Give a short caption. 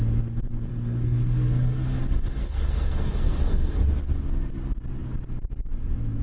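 Nissan Skyline R33's RB25DET turbocharged straight-six with an aftermarket exhaust and HKS muffler, heard from inside the cabin while driving. The revs climb through the gears and drop at each shift.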